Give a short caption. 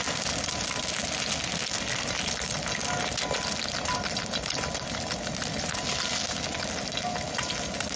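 Eggs frying on a round grill pan over a portable gas stove: a steady sizzle with frequent small spits and pops.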